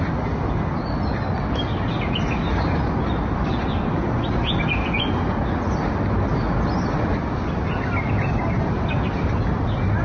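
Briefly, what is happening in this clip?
Small birds chirping on and off in short, repeated calls over a steady background hiss.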